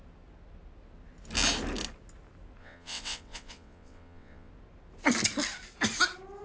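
A man breathing out heavily in a quiet room, with a few small clicks and some short sharp puffs of breath. Near the end a siren starts up, rising in pitch.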